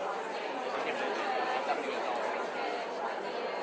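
An audience of many people talking at once in pairs, a steady babble of overlapping voices filling the room.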